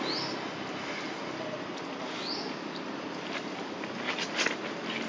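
Outdoor ambience: a steady hiss with a thin, high, steady tone, two short rising chirps about two seconds apart, and small clicks and rustles in the second half.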